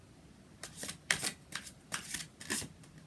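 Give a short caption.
A deck of angel oracle cards being shuffled by hand.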